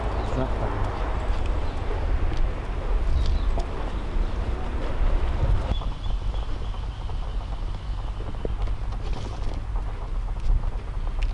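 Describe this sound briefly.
Steady low rumble of wind on the microphone outdoors, with scattered light clicks and rustles.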